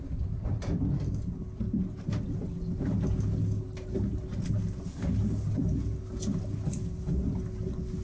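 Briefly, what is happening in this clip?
Wind rumbling on the microphone aboard a small boat at sea, with a steady hum and scattered light knocks.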